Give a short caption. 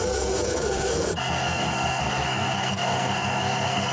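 Electric stand mixer running steadily while its dough hook kneads bread dough in a stainless steel bowl.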